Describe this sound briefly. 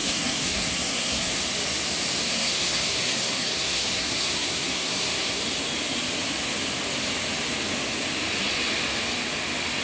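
Steady jet noise on an airport apron: an even rush with a low hum under it, holding level without a break.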